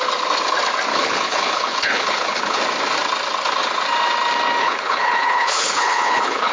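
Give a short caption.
IVECO 440 hp dump truck's diesel engine running steadily while the raised tipper body is lowered on its hydraulic ram.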